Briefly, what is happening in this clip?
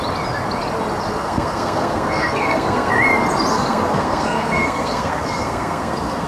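A saddle-tank steam locomotive rolls slowly toward the listener as a steady low rush, with no clear exhaust beats, while birds chirp and twitter in short calls throughout.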